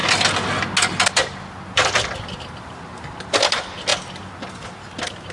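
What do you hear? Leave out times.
Extension ladder knocking and rattling as it is set against a wall and climbed, a run of sharp clanks and light metallic jingles.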